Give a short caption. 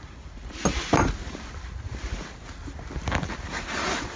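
A 400 kg neodymium fishing magnet on a rope being lowered down a concrete well shaft, knocking sharply against the walls at irregular intervals, with rope scraping in between.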